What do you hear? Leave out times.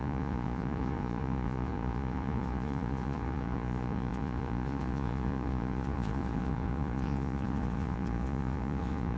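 Airbus A320 cabin noise in cruise flight: a steady low rush of engines and airflow.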